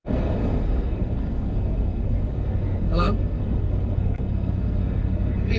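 Steady low road and engine rumble heard inside a moving pickup truck's cabin, with a short voice-like sound about three seconds in.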